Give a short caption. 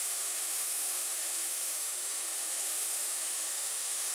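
Kärcher K2 electric pressure washer running, its pump motor humming steadily under the loud hiss of the high-pressure water jet spraying onto floor tiles.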